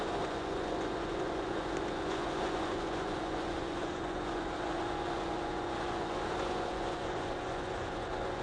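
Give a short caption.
Ural Retro sidecar motorcycle's flat-twin engine running at road speed under steady wind and road noise.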